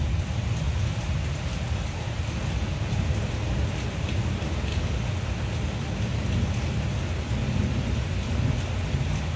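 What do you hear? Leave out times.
Heavy rain falling steadily on trees and grass.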